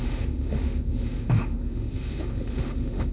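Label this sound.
cough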